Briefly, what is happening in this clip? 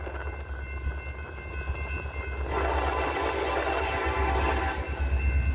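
Diesel locomotive air horn of a Kansas City Southern train sounding for the crossing.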